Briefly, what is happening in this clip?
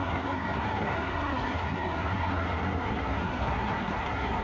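Loco-hauled passenger train of coaches rolling slowly past, with a Class 67 diesel locomotive's two-stroke V12 engine giving a steady low drone.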